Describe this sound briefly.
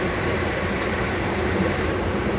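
Cab of an E652 electric locomotive at speed: steady running noise of the traction equipment and the wheels on the rails.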